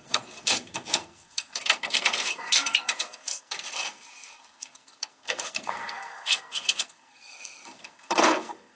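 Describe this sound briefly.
Sheet-metal duct pieces being handled and fitted together by hand: irregular metallic clanks, rattles and scraping.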